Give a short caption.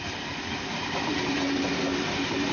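Sydney Trains double-deck electric suburban train passing along the platform. The wheels clatter on the rails over a low steady hum.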